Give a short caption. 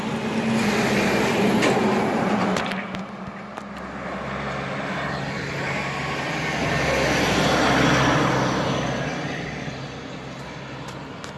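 Two road vehicles driving past one after the other, each swelling and fading as it goes by.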